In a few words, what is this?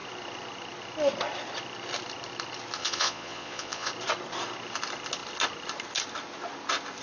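hand tool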